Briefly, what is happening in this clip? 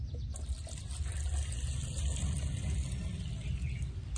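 Vegetables being washed by hand in a plastic basin of water, the water sloshing and dripping as they are rubbed and lifted out. Small birds chirp in quick runs of calls several times.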